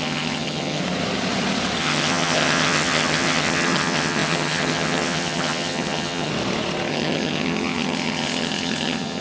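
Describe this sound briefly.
Several small go-kart engines running flat out as the karts lap a dirt oval.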